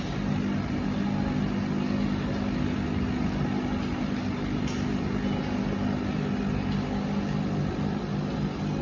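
Aquarium air pump humming steadily, with two air stones bubbling in the tank water.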